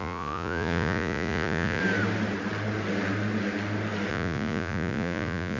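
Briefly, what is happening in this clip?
Motorcycle engines running and revving inside a steel-mesh globe of death.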